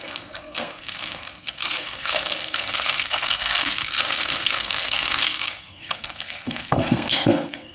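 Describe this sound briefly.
Foil seasoning sachets of a cup of instant noodles being crinkled and squeezed by hand, a dense crackling that runs for most of the stretch.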